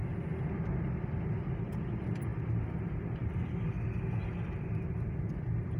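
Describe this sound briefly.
Steady low rumble of a car driving on a paved road, engine and road noise heard from inside the cabin.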